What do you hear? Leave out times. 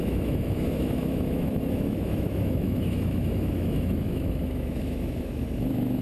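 KTM 1190 Adventure R's V-twin engine pulling the bike up a loose gravel climb, its note rising and falling with the throttle.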